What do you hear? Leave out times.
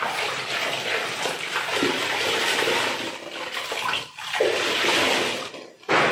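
Wet laundry being handled in a tub of water: irregular splashing, sloshing and wet cloth rustling.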